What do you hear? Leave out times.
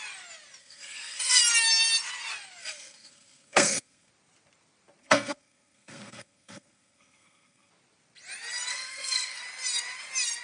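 Handheld electric planer shaving the edge of a wooden board in a series of short passes. Its whine dips and recovers with each cut.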